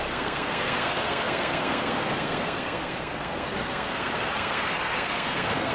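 Steady rushing noise that swells and eases slightly, with no distinct events.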